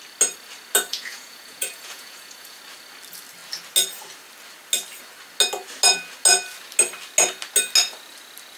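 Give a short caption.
Cutlery and dishes clinking.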